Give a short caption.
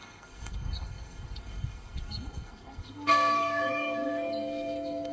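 Church bells ringing in a belfry.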